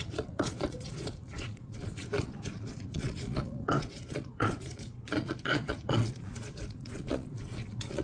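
A utensil scraping and knocking against a stone mortar while stirring and pressing corn kernels with flour into a fritter batter. The clicks and scrapes come irregularly, with a few sharper knocks near the middle.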